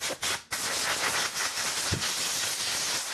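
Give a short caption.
Compressed-air blow gun blasting: three short blasts.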